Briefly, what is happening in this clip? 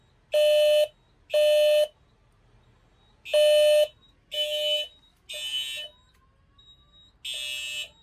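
Simplex 4100ES fire alarm system sounding its evacuation tone in the temporal-3 pattern.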